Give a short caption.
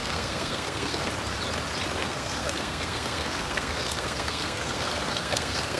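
Steady rain falling, with a dense patter of drops hitting wet surfaces.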